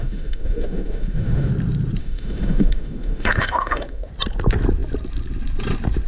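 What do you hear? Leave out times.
Water gurgling and sloshing around the camera, broken by many irregular knocks and splashes.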